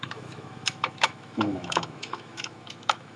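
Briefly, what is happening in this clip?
Metal clicks and clacks from a hand-operated butt-fusion machine for polyethylene pipe as its clamps and levers are worked.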